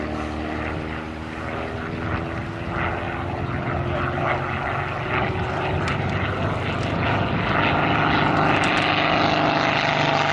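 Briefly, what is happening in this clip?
Single-engine piston propeller aeroplane flying past, its engine drone growing louder as it approaches.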